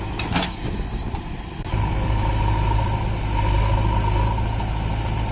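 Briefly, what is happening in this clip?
Diesel engines of a JCB 3DX backhoe loader and a Swaraj 744 XT tractor running.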